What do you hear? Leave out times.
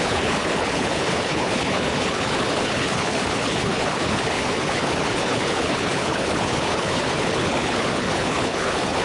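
Class III river rapids: whitewater rushing over rocks in a steady, unbroken rush.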